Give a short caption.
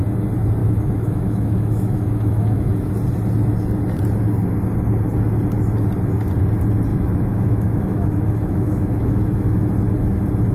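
Boeing 767 jet engines and runway rumble heard inside the passenger cabin during the takeoff roll: a loud, steady deep roar with a low hum running through it.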